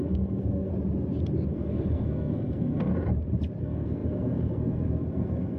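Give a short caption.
Steady road-travel noise from a moving vehicle.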